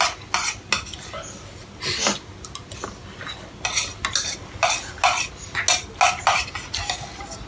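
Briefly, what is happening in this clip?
Metal spoons clinking and scraping against ceramic bowls in irregular sharp clinks throughout, as people eat.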